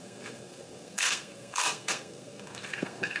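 Hard plastic Speed Stacks mini stacking cups clacking together as they are handled: two loud, sharp clacks about half a second apart near the middle, then a weaker one and a few faint taps.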